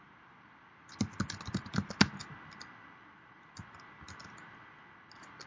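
Typing on a computer keyboard: a quick run of keystrokes starting about a second in, then a few scattered keypresses.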